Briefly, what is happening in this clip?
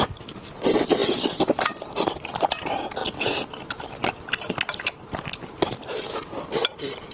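Close-miked eating sounds of spicy braised soft-shell turtle: wet chewing and sucking on meat and bones, a dense run of mouth clicks with a few louder slurping bursts.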